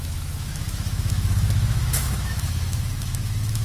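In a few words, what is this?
charcoal grill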